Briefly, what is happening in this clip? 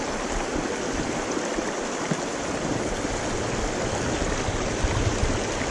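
Shallow mountain river rushing steadily over a rocky riffle.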